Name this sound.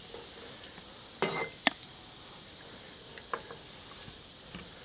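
ladle and pot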